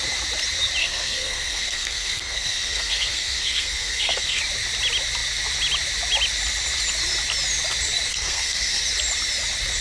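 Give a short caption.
Forest ambience.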